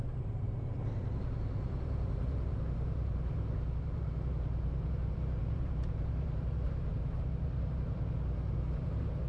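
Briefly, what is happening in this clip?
Kenworth heavy truck's diesel engine running steadily at road speed, heard from inside the cab with road noise, pulling a loaded lowboy trailer.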